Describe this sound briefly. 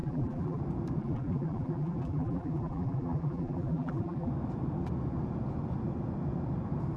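Steady low rumble from inside a moving vehicle, with a few light clicks.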